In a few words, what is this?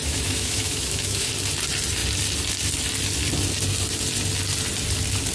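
frying pan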